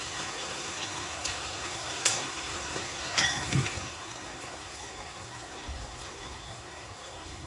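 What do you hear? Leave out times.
Rice, chicken and vegetables sizzling in a wok on a gas hob beside a simmering pan of curry sauce, a steady hiss that slowly fades.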